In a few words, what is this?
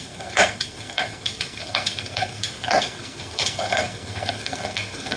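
flywheel rig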